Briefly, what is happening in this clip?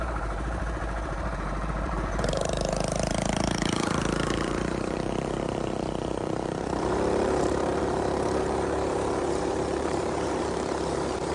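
Coleman BT200X mini bike's small engine under way.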